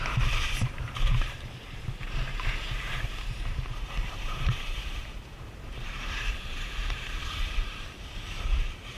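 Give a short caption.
Skis hissing and scraping over packed snow and moguls, with wind rumble on the camera microphone. Several sharp knocks.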